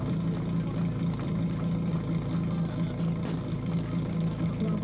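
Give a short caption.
Portable fire pump's engine idling steadily.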